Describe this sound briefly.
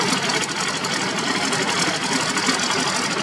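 Cessna FR172H Reims Rocket's piston engine running steadily at idle ahead of taxi and take-off.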